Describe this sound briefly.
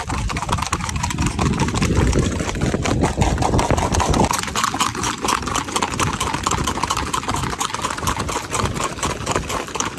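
Hoofbeats of a ridden horse on a paved road: a rapid, even clatter of hooves striking asphalt at a fast gait.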